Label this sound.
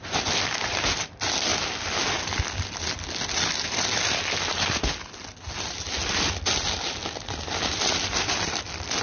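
plastic wrapping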